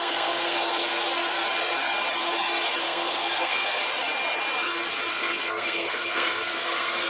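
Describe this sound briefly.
BaByliss Big Hair rotating hot air brush running: a steady, faint airy hiss from its fan with a low hum beneath it.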